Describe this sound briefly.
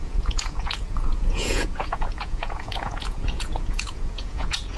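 Close-miked eating sounds: wet chewing and lip smacking on saucy meat, with frequent small clicks.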